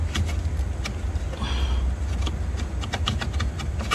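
Irregular light clicks and taps of hand tools and engine parts being handled, with a brief scrape about two seconds in, over a steady low hum.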